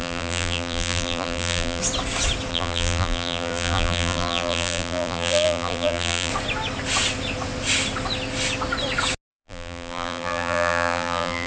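Chickens clucking, with short high downward-gliding calls repeated about twice a second. The sound cuts out briefly near the end, and a quieter steady hiss follows.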